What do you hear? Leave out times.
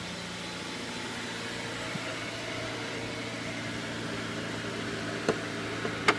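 A car's dash chime beeps several times.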